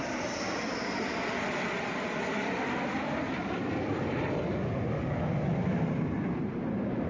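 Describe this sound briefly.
Dassault Rafale fighter jet's twin Snecma M88 turbofans passing low overhead on landing approach: a loud continuous jet roar whose tone sweeps slowly as the aircraft goes over.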